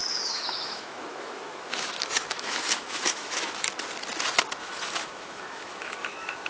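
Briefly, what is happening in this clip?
A bird's single long, high whistle.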